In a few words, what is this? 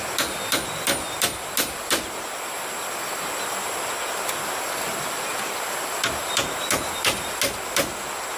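hammer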